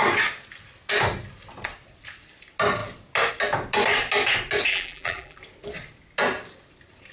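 A metal spoon stirring stew in a stainless steel pot, clinking and scraping against the pot's sides in irregular knocks with short pauses between them.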